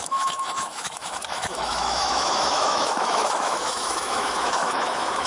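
Quick footsteps of someone running on pavement, with a short high beep repeating, then, from about one and a half seconds in, the loud, steady running of a backhoe's engine close by.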